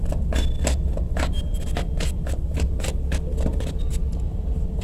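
Tarot cards being shuffled by hand: a run of quick, irregular card clicks, several a second, over a low steady hum.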